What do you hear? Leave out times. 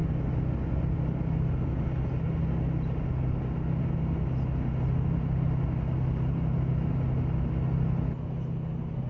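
Steady engine hum and road noise inside a moving tour coach's cabin.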